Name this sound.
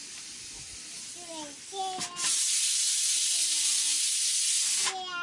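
hiss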